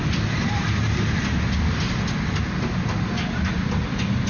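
Steady low rumble of motor traffic, with a run of short, sharp high-pitched clicks several times a second over it.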